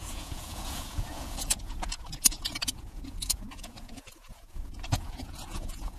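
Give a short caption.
A folding camp chair being put together by hand.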